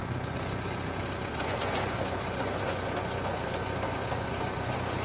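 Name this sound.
tractor engine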